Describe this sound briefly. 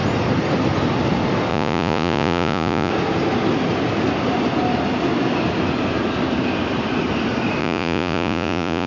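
Korail Class 341000 ten-car electric multiple unit approaching and passing on the Ansan Line.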